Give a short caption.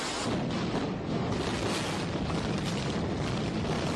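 Explosive demolition charges firing in rapid strings as buildings are brought down by implosion.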